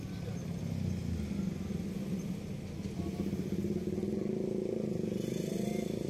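Road traffic with a motor vehicle engine running close by, growing louder and higher from about four seconds in and easing again near the end.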